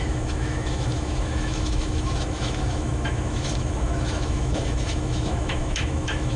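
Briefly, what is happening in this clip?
Scattered light metallic clicks and ticks of a new cotter pin being fitted through a castle nut on a steering tie rod end and worked with tools, over a steady low hum.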